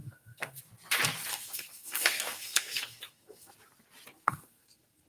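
Sheets of paper rustling and shuffling close to table microphones as they are handled, with one sharp knock on the table about four seconds in.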